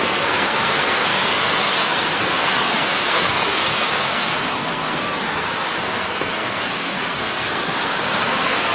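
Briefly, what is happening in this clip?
Rushing stream running fast over rocks: a steady, even rush of water.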